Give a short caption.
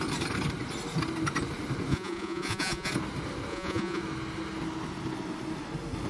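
Komatsu PC200-8 excavator's diesel engine running steadily, a constant low hum, with scattered clicks and knocks over it.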